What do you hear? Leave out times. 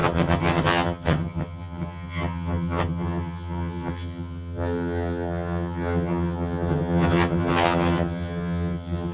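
2016 Scion FR-S's 2.0-litre flat-four engine, fitted with Tomei unequal-length headers and a Manzo cat-back exhaust, revving up and falling back over and over as the car accelerates and slows between cones. It is heard from inside the cabin, with tires squealing through the turns.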